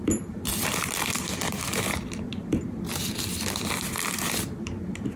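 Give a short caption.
A translucent packing wrapper being crinkled and pulled open by hand.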